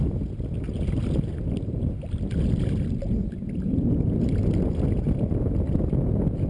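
Wind buffeting the camera microphone, a steady low rumble, with a few faint splashes from a hooked largemouth bass thrashing in the shallows.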